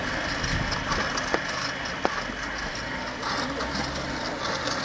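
XZ38 squeeze hose pump running steadily while it transfers mud through its hose, with two sharp clicks less than a second apart about one and a half seconds in.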